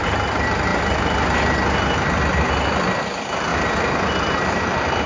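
A vehicle back-up alarm beeping at a steady rate over a low engine rumble on a ferry's car deck.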